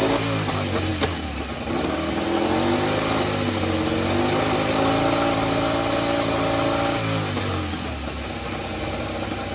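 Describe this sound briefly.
Ducati Desmosedici MotoGP bike's V4 engine running on its rear stand, revved again and again in short blips so the pitch keeps rising and falling over the idle.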